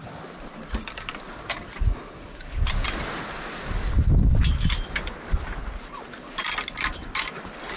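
A steady, high-pitched insect buzz, with scattered light clicks and knocks from fishing rods and spinning reels being handled. A dull low thump comes about halfway through.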